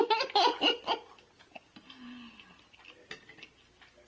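A woman's short wordless vocal sounds in the first second, then a soft low hum, with a few light clicks as a mussel shell is handled.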